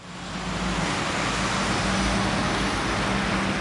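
Outdoor street ambience: steady road traffic noise, a continuous hiss with a low hum and rumble, fading in over the first second.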